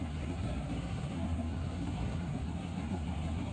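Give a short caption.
Hot-rod three-window coupe's engine running steadily at low revs as the car rolls slowly past close by, exhaust loud. The note sounds supercharged.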